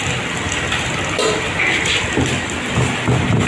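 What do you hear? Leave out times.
A metal ladle clinking and scraping in a wok as vegetables are stir-fried.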